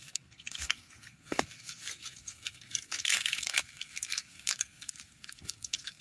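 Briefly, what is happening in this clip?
Irregular crunching and crackling close to the microphone as someone steps through dry leaf litter and grass and picks up litter by hand.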